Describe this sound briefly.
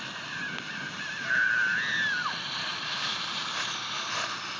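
Wind buffeting a phone microphone over the faint run of a small utility vehicle's engine towing a snow tube.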